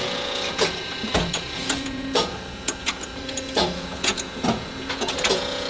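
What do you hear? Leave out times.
Press machine fitting button tips into the holes of a steel rock drill head, with frequent sharp metal clicks and clanks and a low hum that comes and goes.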